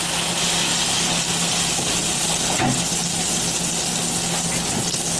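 Butter pats sizzling as they melt in a hot skillet: a steady hiss, with one short knock about two and a half seconds in.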